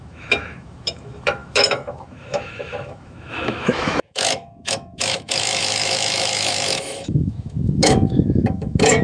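Ratchet wrench clicking in short strokes on a truck's lower shock bolt, with scattered metallic clicks and knocks. About two-thirds of the way through comes a steady harsh noise lasting nearly two seconds.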